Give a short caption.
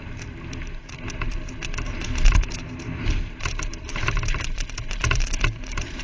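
Mountain bike descending a rough dirt trail at speed: tyres running over dirt and loose stones.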